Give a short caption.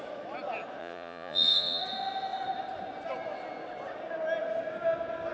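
Shouts and calls from voices echoing in a large wrestling arena.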